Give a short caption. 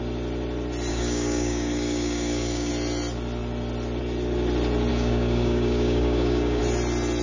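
Electric bench grinder running steadily, with a high grinding hiss each time the machete's steel edge is pressed to the spinning wheel. The hiss comes in several passes with short breaks while the edge is cleaned up and polished.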